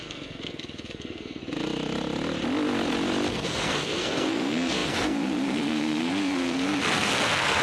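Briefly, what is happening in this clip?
Dirt bike engine ridden hard on a dirt track, its pitch rising and falling as the rider works the throttle and shifts, with a few brief eases off the throttle.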